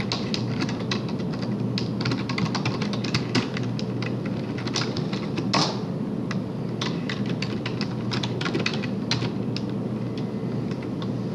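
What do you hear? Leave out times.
Computer keyboard typing: irregular runs of key clicks.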